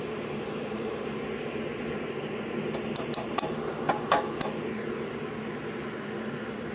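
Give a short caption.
Light metallic taps and clinks of a steel V-belt pulley being worked onto the small engine's crankshaft.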